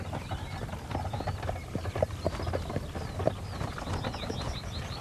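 A horse's hooves clip-clopping on a dirt road as it pulls a wooden cart, over a low steady rumble of the cart's wheels. A quick run of high chirps comes near the end.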